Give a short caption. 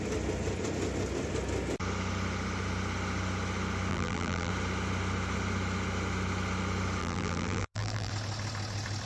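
Pull-type forage chopper running and blowing freshly chopped sorghum-sudangrass into a forage wagon.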